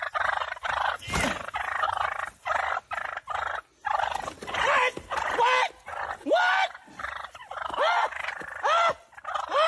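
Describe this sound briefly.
Wild turkey toms gobbling again and again.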